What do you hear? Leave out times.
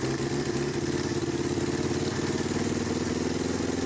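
1961 Ford Anglia's four-cylinder engine running on petrol poured straight into the carburettor, at its first start after sitting about ten years. It runs steadily.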